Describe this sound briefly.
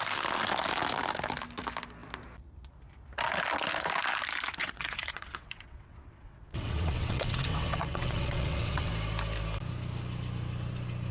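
Plastic objects cracking and snapping under a slowly rolling car tyre: a run of sharp cracks.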